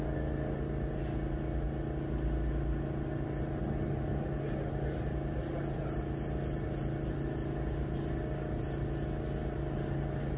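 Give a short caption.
Steady mechanical hum throughout.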